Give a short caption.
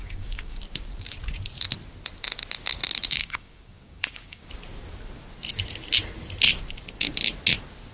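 Hook-and-loop Velcro on wooden toy fruit and vegetable halves being torn apart by hand, in a series of crisp rasping rips with short pauses between.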